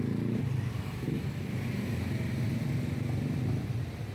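Motor scooter engines passing close by, loudest in about the first half second. After that, a steadier engine drone from slower traffic of motorcycles and a car.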